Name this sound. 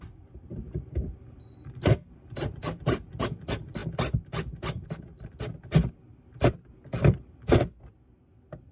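screwdriver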